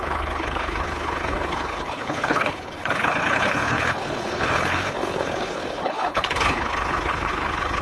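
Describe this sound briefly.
A tractor engine running steadily.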